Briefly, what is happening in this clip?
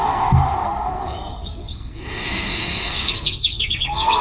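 A man breathing hard as he exercises: a long blow out through pursed lips, a breath in.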